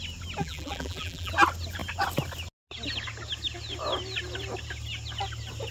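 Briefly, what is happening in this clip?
Domestic chickens clucking and calling, many short high calls in quick succession.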